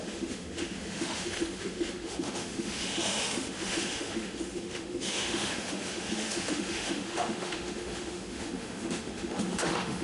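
A steady, low, fluttering hum runs throughout. Soft rustling, like clothing brushing, comes about three to five seconds in, and a short knock sounds near the end.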